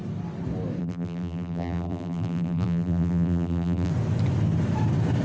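A motor vehicle engine running steadily in the background, growing louder toward the end.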